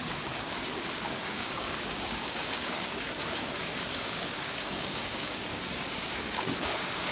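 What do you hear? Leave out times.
Steady rush of a swimming-pool fountain pouring water onto the pool surface, mixed with swimmers splashing.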